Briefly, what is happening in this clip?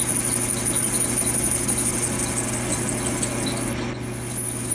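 10-inch Logan metal lathe running with a steady motor and drive hum while a ground high-speed-steel tool cuts a thread relief groove into the spinning workpiece.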